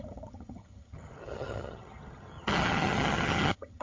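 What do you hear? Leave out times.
Water splashing and gurgling in a run of short takes.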